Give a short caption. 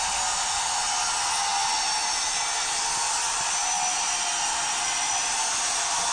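Angle grinder cutting through a steel bar: a loud, steady, high-pitched whine and grinding rasp.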